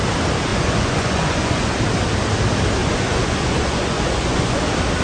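Steady, even rushing of water from an indoor waterfall, an unbroken hiss with no rise or fall.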